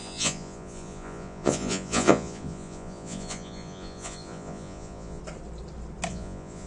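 A handful of small hard clicks and knocks, the loudest three in quick succession about one and a half seconds in, then a few fainter taps: a brass Dunhill Rollagas lighter and a butane refill can being handled and set down on a workbench after refilling.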